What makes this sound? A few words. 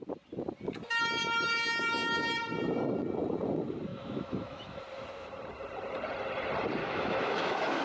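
train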